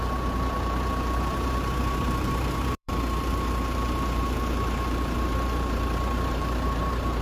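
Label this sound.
aircraft tug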